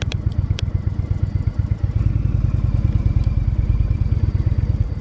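Indian motorcycle's V-twin engine running while riding, a low pulsing note that gets louder about two seconds in, with a few sharp clicks near the start.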